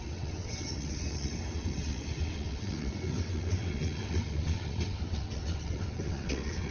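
A CN freight train's cars rolling past: a steady low rumble of steel wheels on rail. From about three and a half seconds in come scattered sharp clicks as the wheels pass over rail joints.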